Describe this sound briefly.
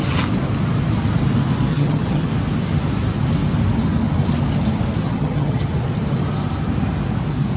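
Wind buffeting the microphone: a steady low rumbling noise.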